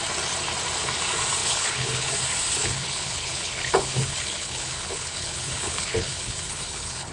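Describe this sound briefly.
Chicken in soy sauce sizzling in a wok on a gas flame while a spatula stirs it, with a few short scrapes and knocks of the spatula against the wok.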